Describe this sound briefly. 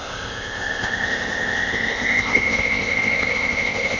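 KitchenAid stand mixer switched on, its motor beating a thick cheesecake batter with a rubber-edged flat beater.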